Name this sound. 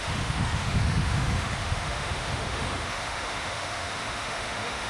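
wind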